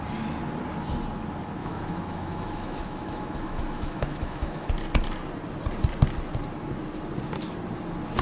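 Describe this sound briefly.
Hands pressing and patting filled yeast-dough pies flat on a floured countertop.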